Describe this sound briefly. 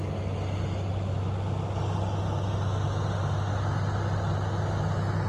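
Shantui crawler bulldozer's diesel engine running steadily as the dozer pushes soil.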